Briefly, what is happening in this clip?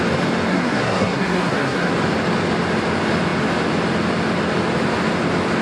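Steady road noise inside a car cruising on a motorway: engine drone with tyre and wind noise.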